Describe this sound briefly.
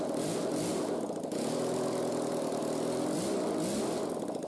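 Honda ST1100 Pan European's 1,084 cc liquid-cooled V4 engine running on a test stand out of the bike, revved up and down by hand several times, without cooling water in it yet.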